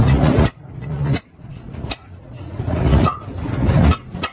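Hammer striking a steel punch to drive old rivets out of a truck's drum-brake shoe so the worn lining can be replaced: sharp metal strikes. Louder stretches of rough noise come between them, one swelling for about two seconds before cutting off near the end.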